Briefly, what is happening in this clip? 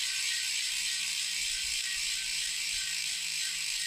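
Freewheel of a 2016 Bontrager Aeolus 5 rear wheel with DT Swiss hub internals, buzzing as the wheel spins: a dense, high-pitched ratchet buzz.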